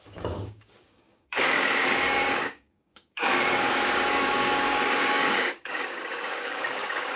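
Parkside cordless reciprocating saw running unloaded in three trigger pulls, the last one a little quieter. It makes an awful sound that the owner puts down to a sheet-metal part vibrating.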